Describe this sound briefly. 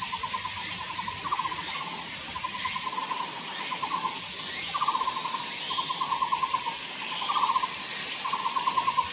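Taiwan barbet calling.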